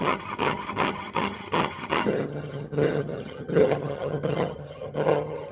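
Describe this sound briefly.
A thin brass rod braced on a wooden bench pin, worked with a fine hand tool in rasping back-and-forth strokes.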